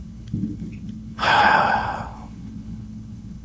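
A person sighing: one audible exhale about a second in, lasting about a second and fading out, over a faint steady electrical hum and a few small clicks near the start.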